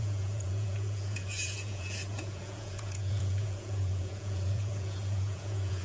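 Steel ladle clinking and scraping against the pot while scooping chicken bones out of the soup broth, with a cluster of sharp clinks about one and a half seconds in. A steady low hum sits under it all.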